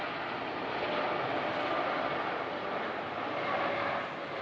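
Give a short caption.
A jet airliner on landing approach passing low overhead.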